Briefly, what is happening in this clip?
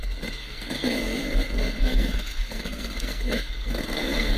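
KTM dirt bike engine revving up and down as it is ridden along a bumpy woods trail, heard close from the onboard camera, with a low rumble of wind and vibration on the microphone.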